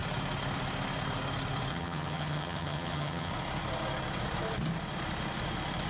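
Diesel engine of a 2003 Pierce Dash 100-foot aerial ladder truck idling steadily. About five seconds in, one loud slam as the cab door shuts.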